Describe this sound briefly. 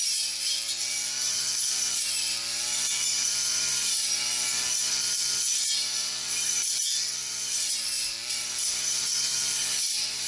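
Engine brush cutter running at high revs while cutting grass. The engine note dips and recovers several times as the cutting head bites into thicker growth and takes load.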